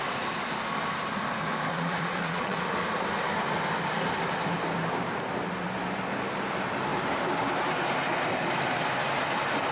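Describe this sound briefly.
Narrow-gauge diesel rail vehicle running close by: a steady low engine drone with the noise of wheels on the track.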